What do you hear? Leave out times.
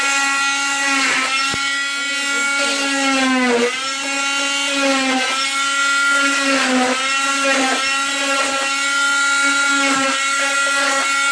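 Oscillating cast saw cutting through a leg cast with a loud, steady whine.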